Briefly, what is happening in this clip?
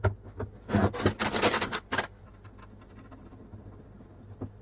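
Steel rods and small metal parts handled on an aluminium plate.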